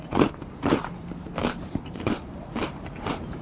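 A person chewing a mouthful of crunchy Kellogg's Tiger Paws cereal snack pieces: a series of faint crunches, about two a second.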